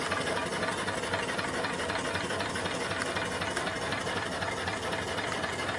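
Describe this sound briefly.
Steam engine mounted on a vertical fire-tube boiler running steadily under its flyball governor, a fast, even mechanical clatter of the engine and its exhaust beat.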